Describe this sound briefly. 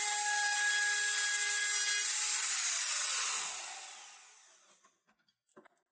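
Handheld router with a 3/8-inch roundover bit running and cutting the edges of a wooden board, four runs in all.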